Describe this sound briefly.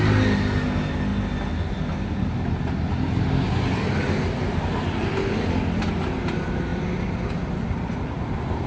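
A small engine running steadily at idle, with road traffic swelling past several times.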